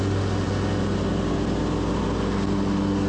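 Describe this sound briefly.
Stand-on commercial lawn mower's engine running steadily at a constant pitch while the mower is driven.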